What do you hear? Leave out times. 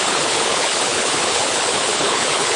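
Multi-blade stone cutting machine's large water-cooled diamond saw blade cutting through a stone block, with cooling water spraying over the cut: a loud, steady hiss that does not change.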